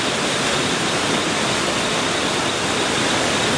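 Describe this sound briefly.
Waterfall rushing: a steady, loud noise of falling water that jumps abruptly in level several times.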